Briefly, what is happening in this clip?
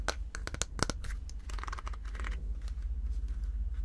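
Fingers flicking and rubbing the stiff bristles of a plastic paddle hairbrush, close up.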